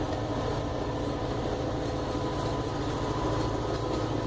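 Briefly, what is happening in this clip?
Miniature park train running steadily: an engine hum with several held tones under rumbling wheels, and scattered clicks as the wheels pass over the rail joints, heard from an open passenger car.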